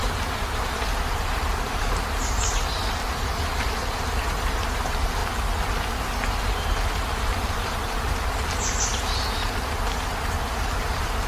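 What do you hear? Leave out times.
Steady heavy rain on a campervan's roof and windows, heard from inside: an even patter with a low rumble underneath and a few brief, sharper high sounds standing out now and then.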